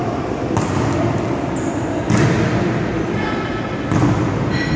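A volleyball being hit three times during a rally, each contact a sudden slap about a second and a half apart, echoing in a large gymnasium.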